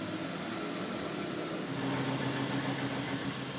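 Steady mechanical hum of running machine-shop machinery. The low hum grows fuller about halfway through.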